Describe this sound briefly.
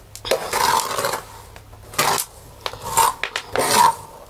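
Metal scraper turning chickpeas as they roast in hot sand on an iron sac griddle.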